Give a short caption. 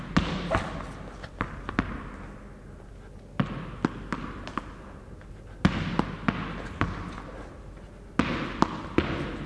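A tennis ball being punched and caught.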